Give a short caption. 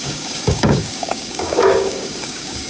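Diced onion and other vegetables sizzling as they fry in a cast-iron pan on a camp stove, with a wooden spatula stirring them and knocking and scraping against the pan now and then.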